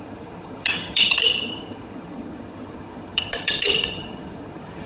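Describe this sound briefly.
A metal spoon clinking against a container in two short runs of light, ringing taps while pizza sauce is scooped.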